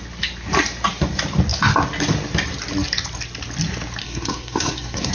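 Mini piglets lapping and slurping goat's milk from a shallow dish: scattered wet smacks and clicks, a little thicker about one and a half seconds in.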